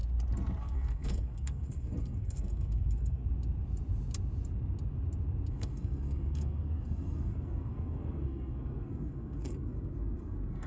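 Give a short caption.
Engine and road noise heard from inside a car.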